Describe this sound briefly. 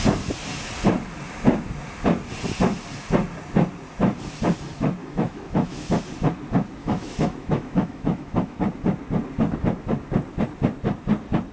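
Ex-GWR 0-6-2T steam locomotive No. 5637 pulling away under load, heard from the coach behind it.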